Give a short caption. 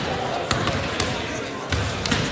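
Several basketballs being dribbled and bounced on a hard sports-hall floor at once, making a steady stream of overlapping, irregular thuds.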